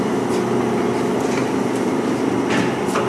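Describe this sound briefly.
Daub Slim vacuum dough divider running: a steady hum from its vacuum pump and drive.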